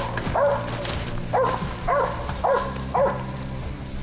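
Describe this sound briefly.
Squirrel dog barking treed.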